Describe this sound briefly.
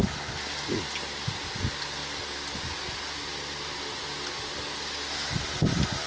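A steady low motor hum, such as a running electric fan. Over it come a few short knocks and bumps.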